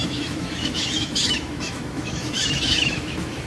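Birds calling in the surrounding trees: several short bursts of high-pitched squawking and chirping calls, the loudest around one and a half and three seconds in, over a steady low background noise.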